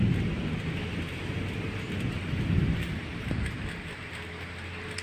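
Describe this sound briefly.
Rainstorm: a steady hiss of rain under low rumbles of distant thunder that swell and fade.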